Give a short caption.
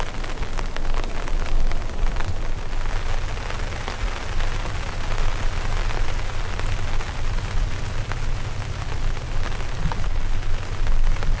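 Steady rain falling.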